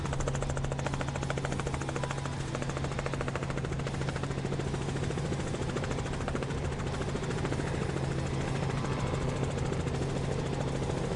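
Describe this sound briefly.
Helicopter running steadily, heard from inside the cabin: a constant low hum with a rapid beat from the rotor, unchanging throughout.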